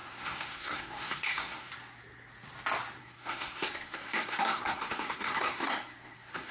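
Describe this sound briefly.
Plastic packing wrap crinkling and tearing by hand in irregular bursts, with a few sharper rips.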